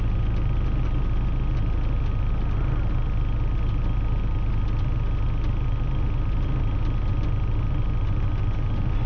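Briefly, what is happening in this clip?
Semi truck's diesel engine droning steadily, heard inside the cab.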